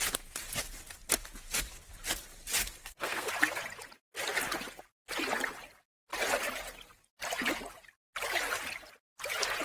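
Sea water lapping and trickling over rocks and a stony shoreline, coming in short bursts about once a second. In the first three seconds there is instead a run of light, irregular ticks.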